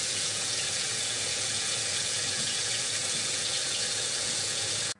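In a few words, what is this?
butter churn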